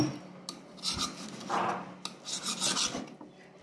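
Knife blade slicing grilled pork and scraping across a wooden cutting board, in several uneven strokes.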